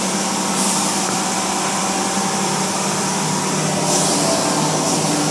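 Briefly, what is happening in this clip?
Automatic tunnel car wash heard from inside the car: a steady machinery hum with water spray hissing against the body and windows, the spray swelling and fading several times.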